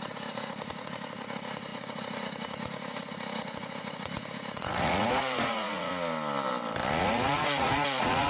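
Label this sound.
chainsaw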